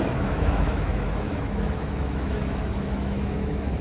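Steady low rumble of a running vehicle, with a faint hum, starting suddenly just before as a new scene begins.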